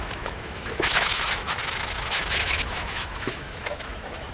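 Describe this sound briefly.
A large white foam sheet rubbing and scraping as it is handled and cut.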